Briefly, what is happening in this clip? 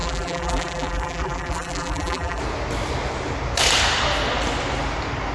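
Badminton racket hits on a shuttlecock: a few short, scattered knocks.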